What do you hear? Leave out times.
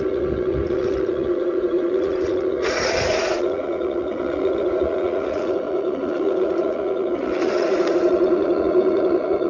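Henglong King Tiger radio-controlled model tank driving on concrete.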